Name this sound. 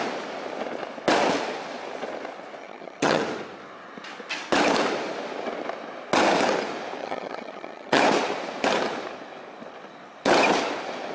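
firework cake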